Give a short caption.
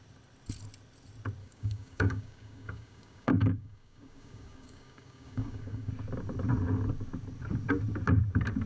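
Irregular knocks, thumps and rustling on a plastic fishing kayak and its gear as a caught bass is handled aboard.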